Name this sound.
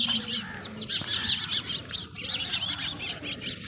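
birds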